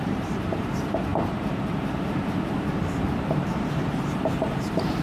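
Felt-tip marker writing on a whiteboard: scattered short taps and squeaks of the tip as letters are drawn, the sharpest about a second in, over a steady low room hum.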